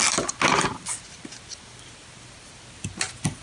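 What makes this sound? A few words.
tape runner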